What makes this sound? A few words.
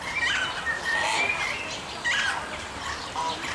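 flamingo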